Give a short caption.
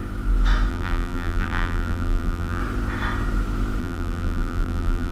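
Scattered light clinks and knocks of hand tools and steel parts being handled while a sawmill frame is bolted together, over a steady electrical hum and a faint steady tone.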